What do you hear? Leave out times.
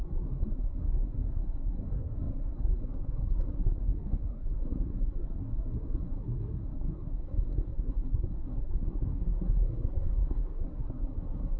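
Road noise from Dunlop Le Mans 3 LM703 tyres, the type with a sound-absorbing sponge inside, rolling at 40 km/h over worn asphalt: a steady low rumble with small swells in loudness.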